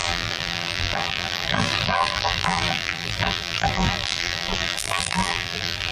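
Spatula stirring and scraping diced potatoes, bacon and onions around a frying pan, in irregular strokes several times a second, over a steady sizzle of frying.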